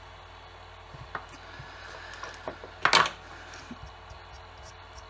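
Small handling knocks as a brushless drill's circuit board and its wiring are moved about on a silicone bench mat, with one louder, short clatter about three seconds in, over a steady low electrical hum.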